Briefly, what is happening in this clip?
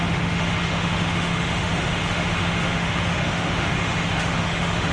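Fire truck's diesel engine idling steadily, a deep even hum with no change in speed.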